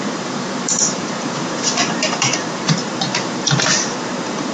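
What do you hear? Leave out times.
Typing on a computer keyboard: scattered keystrokes in short, uneven runs.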